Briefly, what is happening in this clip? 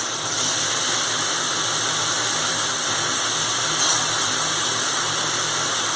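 Chopped vegetables frying in oil in a metal kadai, a steady sizzle.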